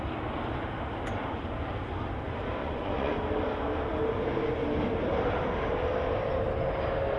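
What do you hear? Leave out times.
Boeing 737 airliner passing low on landing approach.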